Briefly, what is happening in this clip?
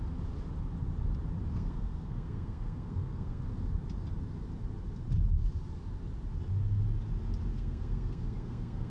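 Steady low rumble of a car's engine and tyres on the road, heard from inside the cabin while driving.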